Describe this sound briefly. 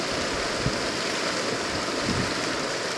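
River whitewater rushing steadily through a standing wave, a hiss-like wash with no breaks.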